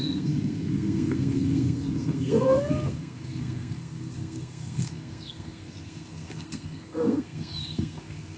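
Kitten meowing: one clear rising-and-falling meow about two seconds in, and a shorter, fainter one near the end, over a low steady hum.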